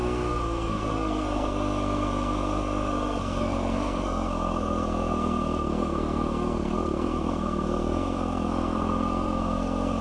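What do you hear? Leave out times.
Yamaha WR450F single-cylinder four-stroke dirt bike engine running under way on a trail, its revs climbing and dropping several times as it accelerates and shifts.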